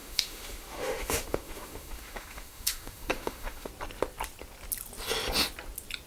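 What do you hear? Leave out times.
Close-up chewing and biting of pork and rice.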